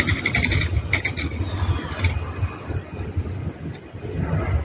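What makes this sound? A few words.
wind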